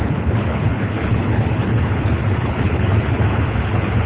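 Steady low rumble of a thunderstorm: wind and rain noise with no single thunderclap standing out.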